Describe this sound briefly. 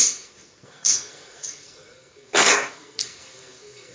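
Casino chips clicking as they are set down and stacked on a craps table, about a dozen separate sharp clicks.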